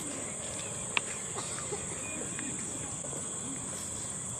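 Crickets chirring in a steady, high-pitched chorus, with one faint click about a second in.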